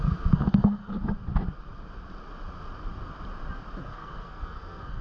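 Whitewater rapids rushing steadily around a raft, with a few loud knocks and thumps in the first second and a half.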